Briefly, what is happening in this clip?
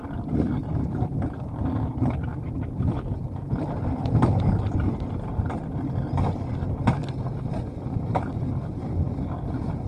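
Alpine coaster sled running down its metal rail: a steady low rumble from the wheels on the track, with occasional short clicks.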